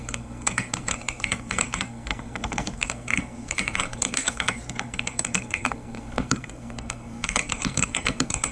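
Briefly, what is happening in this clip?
Typing on a Jamesdonkey RS2 gasket-mount mechanical keyboard with linear switches. It starts as short bursts of keystrokes with brief pauses between them.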